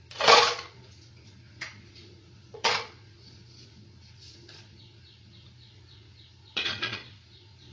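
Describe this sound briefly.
Ice cubes clinking against a glass jar.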